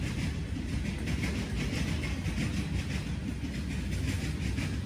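CSX freight train rolling past, its cars' wheels rumbling and clattering steadily on the rails.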